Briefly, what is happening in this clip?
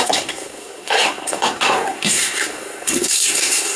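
Small ink pad rubbed and dabbed along the edges of a paper card: a run of short scratchy rubs and light taps, with paper being handled.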